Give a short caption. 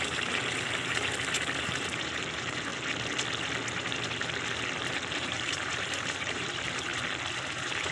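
Meat and potato stew cooking in a pot, giving a steady sizzling, bubbling hiss.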